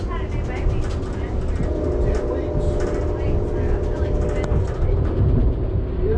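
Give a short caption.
Amtrak passenger train heard from inside the coach, its wheels rumbling steadily on the rails.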